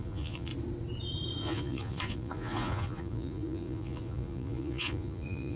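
Hermann's tortoise biting and crunching lettuce leaves: faint crisp crackles over a low steady hum, with a sharper snap about two seconds in and another about five seconds in.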